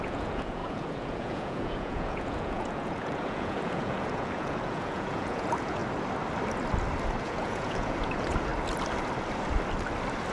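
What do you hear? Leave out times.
River current rushing and swirling past close to the microphone, a steady flowing-water noise.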